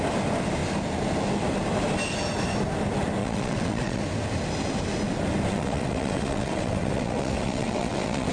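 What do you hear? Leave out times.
Intermodal freight train's container cars rolling past: a steady loud rumble of steel wheels on rail, with a few brief faint high wheel squeals.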